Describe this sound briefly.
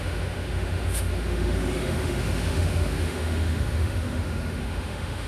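Hot air rework gun blowing steadily, a continuous rush of air with a low hum, heating a MOSFET on a laptop motherboard to desolder it.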